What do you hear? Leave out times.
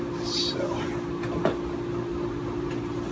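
A wax-laden Scotch-Brite pad rubbed back and forth along a freshly waxed ski, a soft scrubbing with a few light knocks, over a steady low hum.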